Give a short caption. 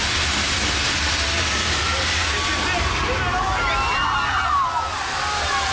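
A theme-park ride's simulated subway earthquake: a torrent of flood water rushing and splashing over a deep, steady rumble. Riders' voices rise through the noise.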